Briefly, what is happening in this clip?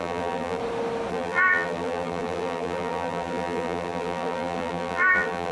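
Male peacock tree frog (Leptopelis vermiculatus) calling.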